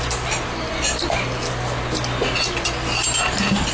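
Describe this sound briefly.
Small children eating by hand: soft chewing and mouth sounds with scattered small clicks of dishes and a spoon, over a steady low hum.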